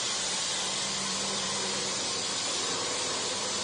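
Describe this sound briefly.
Single-phase electric concrete cutter with a 12-inch diamond segment blade running steadily as it cuts through a 4-inch reinforced concrete slab, a loud continuous grinding hiss.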